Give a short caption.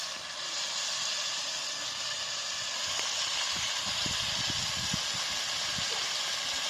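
Raw mutton pieces sizzling steadily as they hit hot oil with fried onion and turmeric.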